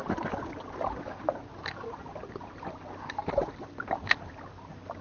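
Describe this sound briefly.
Small waves lapping and slapping against the hull of a boat sitting on the water, with scattered light splashes and knocks.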